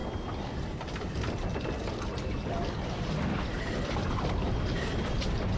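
Wind buffeting the microphone on a boat at sea, a steady low rumble, with faint scattered clicks from gear on deck.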